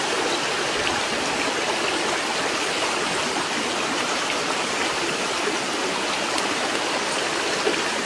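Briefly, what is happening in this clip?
Steady rushing of a stream's flowing water.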